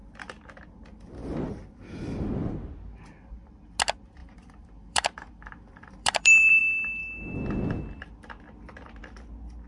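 Clicks and soft handling noises of small model parts being worked by hand. About six seconds in, a sharp metallic click rings on as a clear ding for about two seconds, as a small metal part is struck or knocked.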